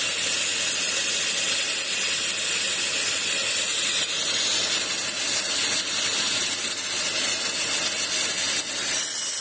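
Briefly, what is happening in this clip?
A Deckel tool and cutter grinder's wheel grinding the flutes of a milling cutter, a loud, steady, high-pitched hiss with the motor running underneath.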